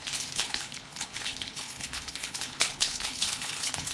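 Clear cellophane treat bag crinkling in the hands as it is gathered closed around a cookie: a dense run of small, irregular crackles.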